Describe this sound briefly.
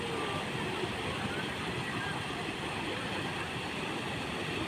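Steady rushing of a small rock waterfall pouring into a pond.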